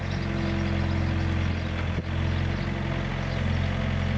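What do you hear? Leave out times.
Wacker Neuson 3503 mini excavator's diesel engine running steadily, rising and easing in turns as the boom, arm and bucket are worked and the machine slews.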